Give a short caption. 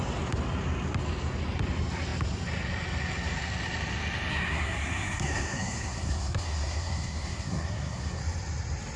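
A basketball being dribbled, shot and bouncing on an outdoor asphalt court.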